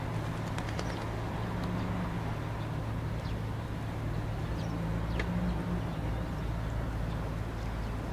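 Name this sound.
engine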